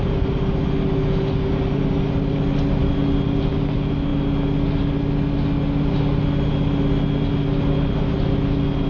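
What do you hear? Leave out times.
Wright StreetLite DF single-deck bus heard from inside the rear saloon, its diesel engine running steadily under load at speed with a constant low drone and road noise.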